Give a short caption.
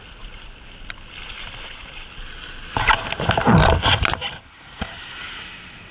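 Sea water splashing and sloshing around the camera in shallow surf.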